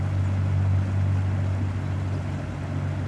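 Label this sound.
engine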